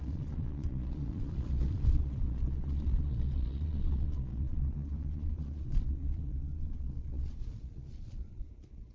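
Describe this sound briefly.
Car driving, its low road and engine rumble heard from inside the cabin.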